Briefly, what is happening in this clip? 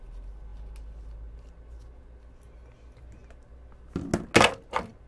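Soldering tools being handled on a workbench: scattered faint clicks over a low hum.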